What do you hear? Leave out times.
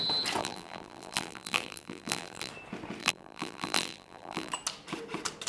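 Airsoft guns firing.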